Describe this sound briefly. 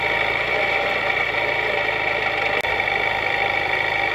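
BMW GS adventure motorcycle's twin-cylinder engine running under way.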